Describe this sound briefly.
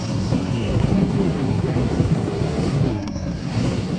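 Wind rushing past the GoPro microphone on a Skywalker flying wing in a fast, low pass over a field, a steady roar of air noise.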